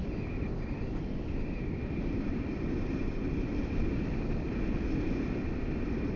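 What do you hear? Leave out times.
Wind buffeting the camera's microphone in paraglider flight: a loud, steady rush with most of its weight low down, and a faint thin high tone that comes and goes.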